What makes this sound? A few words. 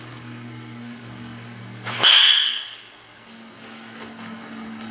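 baseball bat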